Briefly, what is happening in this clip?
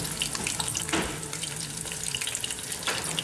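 Battered young cá linh (mud carp fry) deep-frying in hot oil in a small wok, sizzling and crackling steadily, with a few light clinks of utensils against metal.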